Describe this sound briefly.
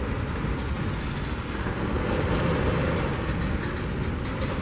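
Freight cars rolling past: a steady noise of steel wheels on the rails.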